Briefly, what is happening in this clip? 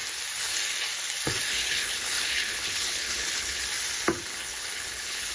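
Raw prawns frying in onion-tomato masala in a metal pan, sizzling steadily.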